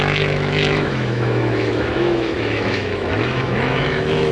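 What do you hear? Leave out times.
Off-road race truck engines under hard throttle as the trucks race past on a dirt track.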